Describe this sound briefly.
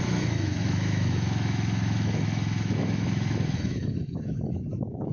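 Motorcycle engine running steadily as the bike is ridden along a road, with a constant rushing noise.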